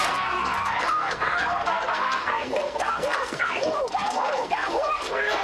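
A group of men's voices hooting, whooping and yelling without words, many short rising-and-falling cries overlapping one another.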